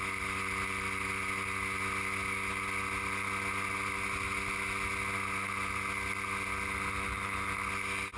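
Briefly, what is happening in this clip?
Dominator gyroplane's pusher engine and propeller running at a steady cruise note, heard from on board with wind rush over the microphone.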